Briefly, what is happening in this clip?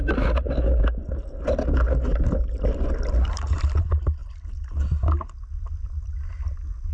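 Muffled underwater noise picked up by a diver's camera: a constant low rumble of moving water, with bubbling and many short knocks and scrapes.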